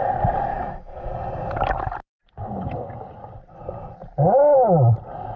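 Muffled underwater sound of a snorkeler swimming in a river, picked up by a camera held under the water. About four and a half seconds in, a short voice-like groan that rises and then falls in pitch.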